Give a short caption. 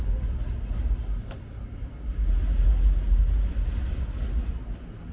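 City street traffic, with light rail trams and vehicles making a low rumble that swells and fades several times.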